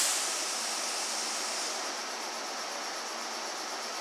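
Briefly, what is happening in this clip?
Meitetsu 200 series electric train at an underground station.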